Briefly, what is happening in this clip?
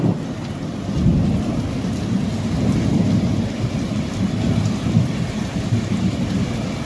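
Heavy rain pouring down on a street, with deep rumbles of thunder swelling several times.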